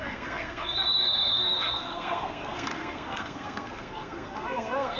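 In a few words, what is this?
whistle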